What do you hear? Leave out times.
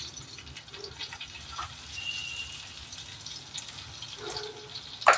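Cumin seeds sizzling faintly in hot butter and ghee in an iron kadhai, with small scattered pops.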